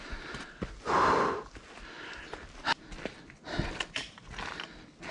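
A hiker breathing hard while climbing under a heavy backpack, with one loud exhale about half a second in, and scattered footsteps and clicks on the trail.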